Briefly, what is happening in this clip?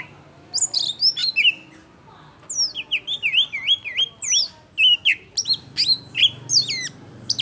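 Leafbird (cucak hijau) singing a fast, varied string of chirps and whistles, many notes sweeping quickly downward and others warbling up and down, in bursts with short gaps.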